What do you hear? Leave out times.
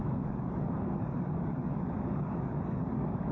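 Steady road noise of a car driving through a road tunnel, heard from inside the car: an even low rumble of tyres and engine that holds the same level throughout.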